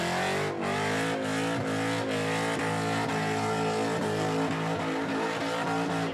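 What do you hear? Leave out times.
V8 Holden Commodore doing a burnout: the engine is held high in the revs with the rear tyres spinning and squealing. The revs drop and climb back several times.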